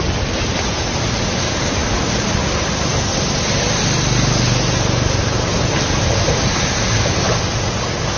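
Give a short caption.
Muddy rainwater rushing and gurgling into a roadside culvert grate as the clogging debris is pulled clear, over steady rain.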